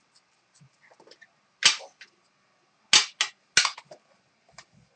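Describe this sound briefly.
Trading-card box being torn open by hand.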